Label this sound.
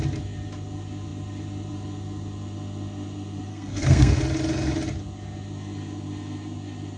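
sewing machine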